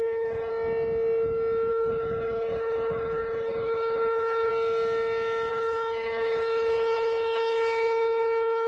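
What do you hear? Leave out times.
ACA P-15 Penetrator electromechanical outdoor warning siren sounding its steady Alert signal: one held tone at a constant pitch, swelling and fading as the rotating horn sweeps toward and away.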